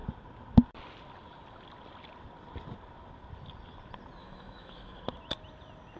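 A steady outdoor hiss with a loud knock about half a second in and two sharp clicks close together near the end.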